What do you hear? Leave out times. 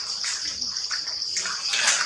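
Steady high-pitched insect drone.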